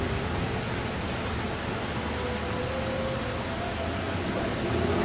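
Torrential rain pouring down in a steady, even hiss.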